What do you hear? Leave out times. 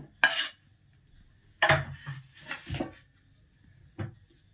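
A metal ladle and spatula stirring and scraping in a kadhai of thick pea-and-paneer curry, knocking against the pan in quick, irregular strokes.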